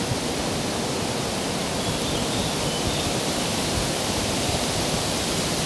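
Steady outdoor background noise: an even hiss with a flickering low rumble underneath, and a few faint short high chirps around the middle.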